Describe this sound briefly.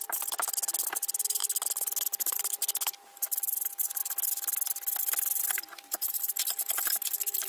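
Paintbrush bristles dry-brushing white acrylic over black-painted wooden panels to distress them: quick, scratchy back-and-forth strokes.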